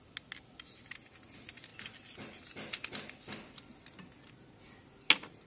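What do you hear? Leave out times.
Hands handling a plastic pen-type brake fluid tester and the brake fluid reservoir cap: scattered light clicks and taps at irregular intervals.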